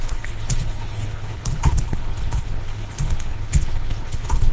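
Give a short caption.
Typing on a computer keyboard: irregular, quick key clicks over a steady low hum.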